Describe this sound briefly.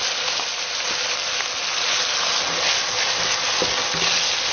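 Chopped onion hits hot oil in a nonstick wok and sizzles at once with a steady hiss.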